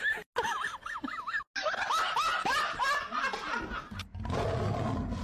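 High-pitched laughter in quick repeated bursts, cut off abruptly twice as clips change, with a low rumble under it near the end.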